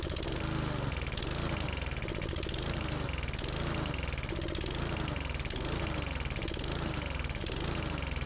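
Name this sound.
lawnmower engine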